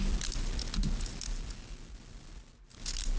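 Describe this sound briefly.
Typing on a low-profile computer keyboard: irregular key clicks in quick runs.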